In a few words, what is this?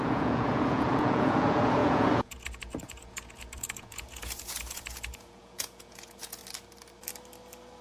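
keyboard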